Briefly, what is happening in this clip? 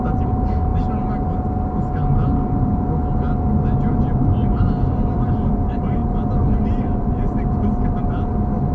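Cabin noise of a moving car picked up by a dashboard camera: steady road and engine rumble, with a constant thin whine held at one pitch and light rattles.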